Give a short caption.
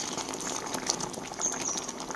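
Thick pav bhaji vegetable gravy bubbling in a nonstick pan, with many small crackling pops, while a wooden spatula stirs and mashes it.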